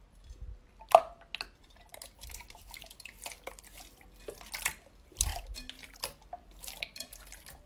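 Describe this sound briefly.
Clear green slime being pressed and squeezed by hand in a glass bowl: irregular wet clicks and pops.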